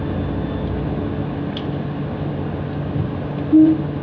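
Ferry engine running in a steady low drone, with water and wind noise, heard on board while under way. A short, loud tone sounds about three and a half seconds in.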